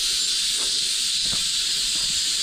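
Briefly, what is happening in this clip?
Steady high-pitched insect chorus in summer forest trees, running without a break.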